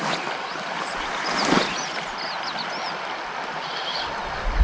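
Steady rush of a shallow river riffle, with a few short high chirps from a small bird about halfway through. Near the end, wind starts buffeting the microphone with a low rumble.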